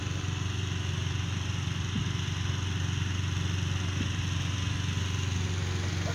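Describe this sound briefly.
Petrol-engine inflator fan running steadily, blowing cold air into a hot-air balloon envelope lying on the ground.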